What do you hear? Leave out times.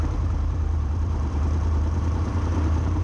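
Big-block Chevrolet V8 of a superstock race boat, heard onboard, running at low revs.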